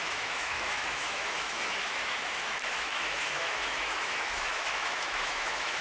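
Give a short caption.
Concert-hall audience applauding a symphony orchestra's bow.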